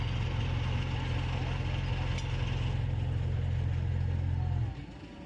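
Tata minibus engine idling: a steady low rumble that stops abruptly about four and a half seconds in.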